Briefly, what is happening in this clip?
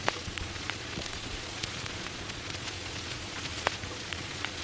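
Steady hiss with scattered sharp clicks and crackles over a low hum.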